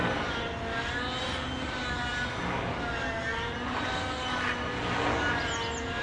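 Synergy N9 radio-controlled helicopter with an O.S. .91 two-stroke nitro engine, the engine and rotors running hard as it flips over and over while pirouetting. Its whine swings up and down in pitch about once a second, repeatedly.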